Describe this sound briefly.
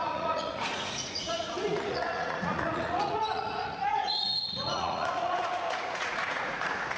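Live basketball game in a large, echoing hall: the ball bouncing on the hardwood court as players dribble, with shouted voices from players and coaches throughout.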